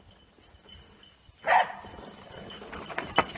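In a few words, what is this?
dog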